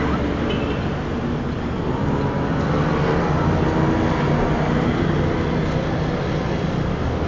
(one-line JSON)
{"title": "Hankou St., Chenggong Township - In front of the convenience store", "date": "2014-09-08 09:28:00", "description": "In front of the convenience store, Traffic Sound\nZoom H2n MS +XY", "latitude": "23.10", "longitude": "121.38", "altitude": "37", "timezone": "Asia/Taipei"}